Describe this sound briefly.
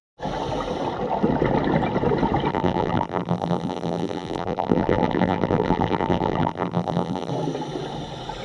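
Underwater camera audio of a scuba diver breathing through a regulator.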